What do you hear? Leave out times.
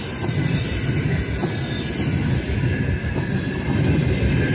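Train rolling along the track.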